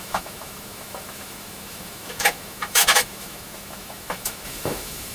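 Scattered faint knocks and clicks of handling in a small workshop, the loudest a short double knock a little past halfway.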